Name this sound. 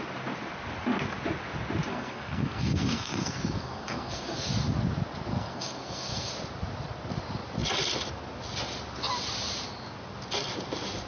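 broom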